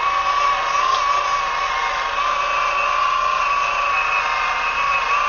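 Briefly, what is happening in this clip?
Scale-model Komatsu RC hydraulic excavator working: a steady high whine from its electric hydraulic pump, wavering slightly in pitch as the boom and bucket move under load, with a thin constant high tone above it.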